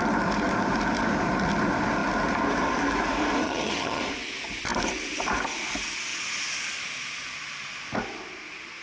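Wind and rolling noise from a moving bicycle, heard on its mounted camera, cut off about three and a half seconds in as the bike comes to a stop. Passing street traffic follows, more quietly, broken by a few sharp clicks.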